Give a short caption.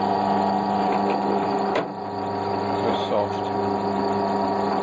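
Bench drill press running with a steady motor hum while holes are drilled in MDF.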